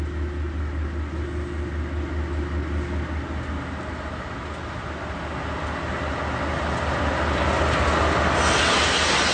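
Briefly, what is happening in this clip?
KiwiRail container freight train running by. A steady low locomotive drone comes first.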